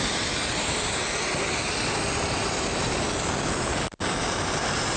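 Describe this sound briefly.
Multiplaz 3500 steam plasma torch burning with a steady hiss as its arc cuts through thin, rusty exhaust-pipe steel.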